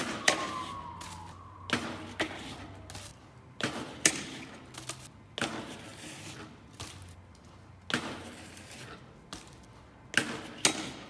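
BMX bike knocking against a concrete ledge and the pavement: a series of about a dozen sharp knocks and thuds, several in close pairs, as the bike is hopped onto the ledge and dropped off it.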